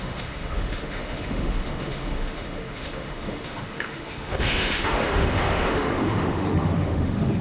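Steady rain with scattered drop ticks, then a thunderclap about four and a half seconds in: a sudden crack that rolls into a loud, low rumble.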